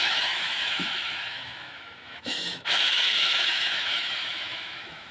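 A man imitating a rushing storm wind with his mouth: two long breathy hisses, each starting suddenly and fading away, the second beginning about two and a half seconds in, with a short puff between them.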